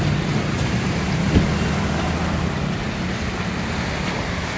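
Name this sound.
engine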